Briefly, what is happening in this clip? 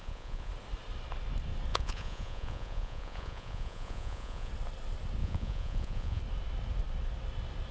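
Wind buffeting the microphone throughout.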